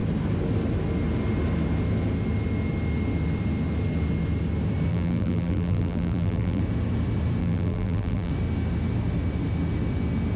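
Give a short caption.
Steady low drone of a harbour ferry's diesel engines under way, heard from the deck, with a faint high whine over it.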